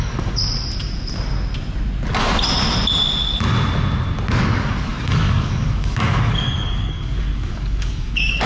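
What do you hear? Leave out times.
Basketball being dribbled and bounced on an indoor court.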